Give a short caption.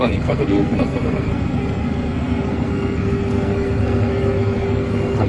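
Tractor engine's steady drone heard inside the cab while pulling a seed planter at work.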